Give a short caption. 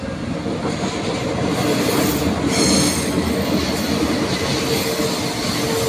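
Diesel-hauled passenger train passing close by, its wheels running over the rails in a steady rumble.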